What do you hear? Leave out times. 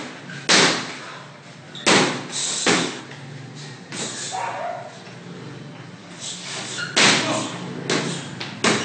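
Boxing gloves landing in sparring: a long irregular run of sharp punch impacts on gloves, headgear and body, some in quick twos and threes.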